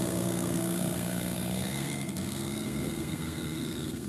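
Quad bike (ATV) engine running steadily, with a small dip in pitch about halfway through.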